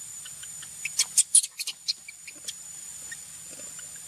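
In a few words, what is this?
monkey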